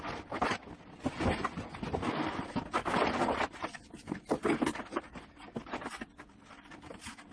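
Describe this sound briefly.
Plastic tarp sheeting being unfolded and handled on a wooden workbench: rustling and crinkling, with many sharp taps and knocks as the sheet and a wooden batten move against the bench.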